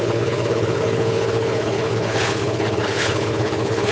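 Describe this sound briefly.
Brabham BMW BT52's 1.5-litre turbocharged BMW inline-four Formula One engine running at a steady idle.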